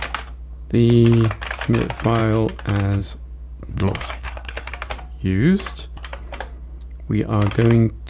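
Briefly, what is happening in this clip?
Typing on a computer keyboard: runs of quick key clicks with short pauses, as lines of code are entered. A man's voice can be heard speaking indistinctly in a few short stretches between the keystrokes.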